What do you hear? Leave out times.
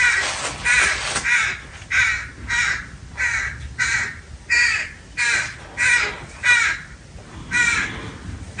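A bird calling faintly over and over.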